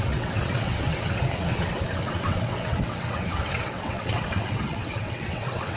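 Gusty wind ahead of a thunderstorm, a steady rushing noise with low rumbling buffets on the microphone.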